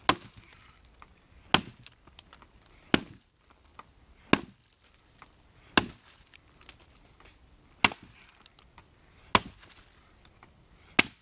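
Gränsfors Bruks Small Forest Axe chopping into a log: eight sharp strikes in a steady rhythm, about one every one and a half seconds, with faint ticks of wood chips between them.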